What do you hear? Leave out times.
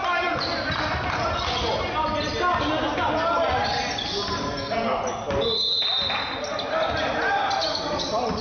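A basketball game in a gymnasium: a ball bouncing on the hardwood court amid players' and spectators' shouting voices.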